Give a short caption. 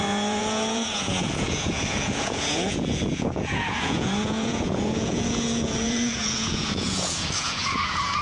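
Rally car engine being driven hard round a tight circuit, its revs climbing and dropping several times through the gears, with tyres squealing as it slides through the bends.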